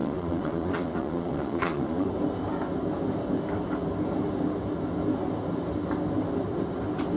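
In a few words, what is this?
tumble dryer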